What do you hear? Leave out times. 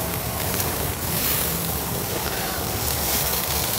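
Ribeye steaks sizzling faintly on a charcoal kettle grill, a soft steady hiss that swells a little now and then.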